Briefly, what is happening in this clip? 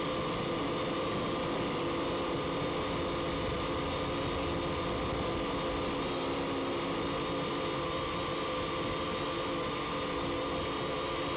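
Octocopter's electric motors and propellers running in flight, a loud steady whirring whine.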